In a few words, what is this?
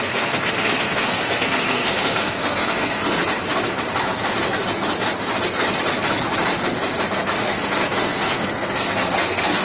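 roller coaster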